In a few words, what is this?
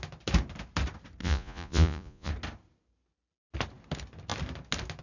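footsteps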